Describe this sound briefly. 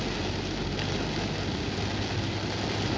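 Heavy rain beating on a car's roof and windshield, heard from inside the cabin as a steady hiss, over the low hum of the car's engine and tyres on the wet road.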